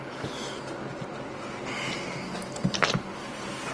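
Steady low hum of a NewAir AW-280E thermoelectric wine cooler's fan running, with a couple of light clicks from handling about three seconds in.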